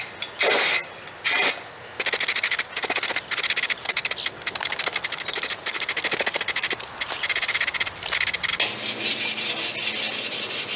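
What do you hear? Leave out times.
Hand sanding and scraping on a Harley-Davidson Sportster rear fender.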